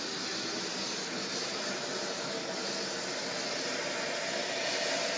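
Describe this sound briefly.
Air ambulance helicopter's turbine engines running on the ground: a steady rushing whine with a thin high tone.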